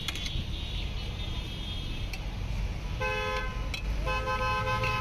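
A vehicle horn honks twice, a short blast then a longer one about a second long, over a steady low traffic rumble, with a few sharp clicks.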